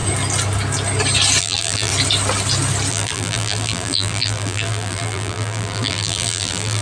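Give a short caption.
Battered cauliflower florets deep-frying in hot oil in a steel wok: a steady sizzle that swells louder now and then, with a few sharp pops of spitting oil. A low steady hum runs underneath.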